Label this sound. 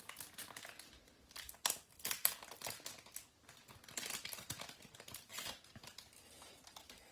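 card pack wrapper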